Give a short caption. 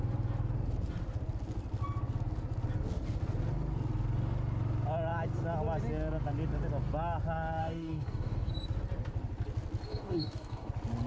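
A motorcycle engine running steadily while the bike travels, a continuous low rumble.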